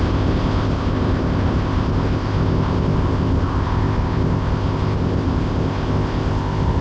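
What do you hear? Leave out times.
Steady road noise from a car driving along a concrete highway: a low tyre and wind rumble, with a faint whine that sinks slightly in pitch.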